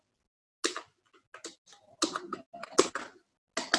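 Computer keyboard typing: a run of short, quick keystroke clicks coming in small clusters as a word is typed.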